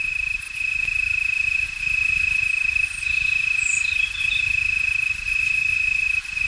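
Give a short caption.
Insect trilling like a cricket.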